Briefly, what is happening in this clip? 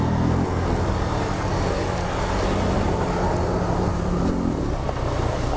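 KTM Duke 390's single-cylinder engine revving as the motorcycle is ridden through a water crossing, with a dense rush of splashing and spraying water.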